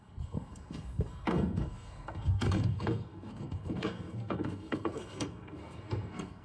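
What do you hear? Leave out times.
Hand ratchet wrench tightening the bolts of a spare tire carrier bracket on a van's rear door hinge, its pawl clicking.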